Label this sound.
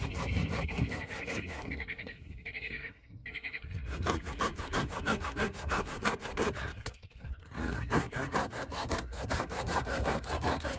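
hand saw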